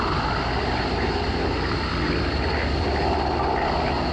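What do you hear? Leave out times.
Piston engine of a single-engine World War II warbird droning steadily as the propeller plane banks and turns in the air, over a steady low rumble.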